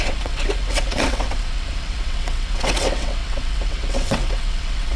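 Light taps and rustles of a cardboard Pokémon card collection box being turned over and handled, with one sharper click about a second in. A steady low electrical hum runs underneath.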